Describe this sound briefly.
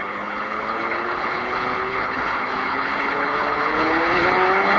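Motorcycle engine heard from the rider's own bike while filtering between lanes of traffic.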